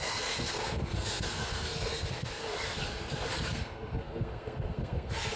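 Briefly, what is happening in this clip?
Electric drive motors of a two-wheeled RC stunt car whirring in several bursts as it is driven and spun, with knocks and rattles from its wheels on the tiled floor.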